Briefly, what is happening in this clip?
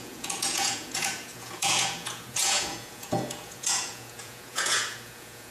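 Light metallic clinks as steel stop-ring pieces are fitted into the grooves of a ZF 5HP19 automatic transmission's clutch drum.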